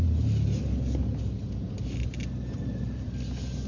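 Low rumble of a car's engine and tyres heard from inside the cabin as the car backs up and turns, a little louder in the first second, with a few light clicks.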